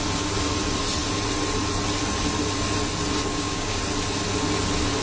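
Induction cooktop running under a lidded pan of curry: a steady hum and fan noise, with a few faint steady tones over it.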